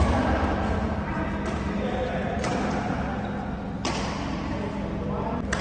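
Badminton rally: four sharp smacks of rackets striking the shuttlecock, roughly one and a half seconds apart.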